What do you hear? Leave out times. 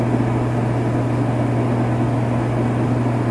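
A steady low hum over a faint hiss, unchanging throughout, with no distinct events.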